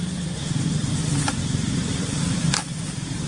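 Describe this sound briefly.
A steady low engine hum.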